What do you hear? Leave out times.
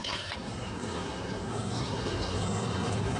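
Birds chirping over a steady background of city traffic, with a few sharp clicks scattered through.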